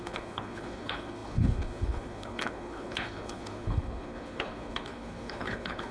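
Irregular light metallic clicks and taps as a steel nut is worked off the left-hand-threaded saddle feed screw of a Burke #4 horizontal milling machine, with two dull thumps, the louder about a second in. A steady low hum runs underneath.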